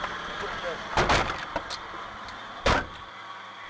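Two loud thumps about a second and a half apart inside a stopped car, over a steady low rumble that drops away shortly after the second thump, with brief muffled voices between them.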